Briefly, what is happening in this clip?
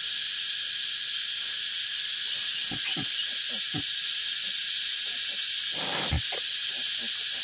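Steady high-pitched hiss of forest insects, with a faint row of short low notes early on and scattered soft clicks and rustles.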